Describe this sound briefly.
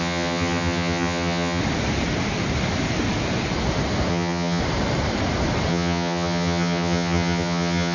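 Swollen Mindhola river in monsoon flood, muddy water rushing and churning over a ledge as a loud, steady, unbroken rush.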